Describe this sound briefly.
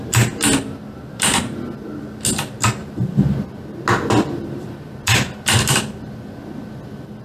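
Clicks from a Cosmic Byte Sirius mechanical keyboard with clicky Otemu Blue switches. Keys and the mode knob are pressed one at a time and in short quick runs, with pauses between.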